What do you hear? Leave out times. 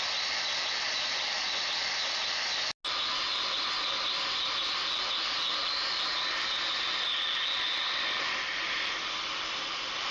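A Lego Technic vibrating-lever engine with opposed, double-acting pistons, worked by vacuum suction, running steadily with a loud, constant rushing hiss of drawn air. The piston is fixed, so the engine runs without knocking.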